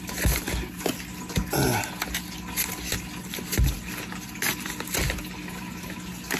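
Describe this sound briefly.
Handling noise close to the microphone.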